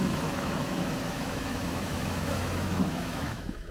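Off-road 4x4's engine running at high revs under load as it is driven out of deep mud, the noise dropping off sharply about three and a half seconds in as the driver lets off.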